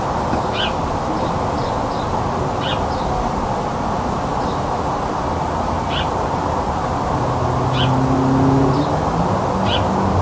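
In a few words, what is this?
bird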